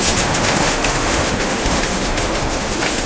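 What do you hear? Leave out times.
Steady rain falling, an even hiss of many drops.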